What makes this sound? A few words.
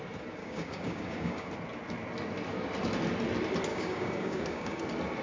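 model train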